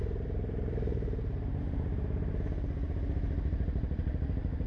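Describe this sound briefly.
Suzuki SV650's V-twin engine running at low speed through an aftermarket Laser exhaust, with wind rushing over the helmet-mounted microphone.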